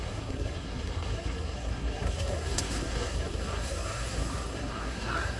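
A steady low rumble, with a bird chirping in a quick series of short, arching notes from about halfway through.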